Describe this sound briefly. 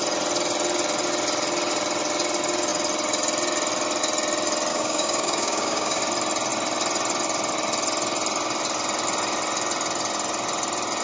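Air compressor running steadily under the continuous hiss of a compressed-air paint spray gun.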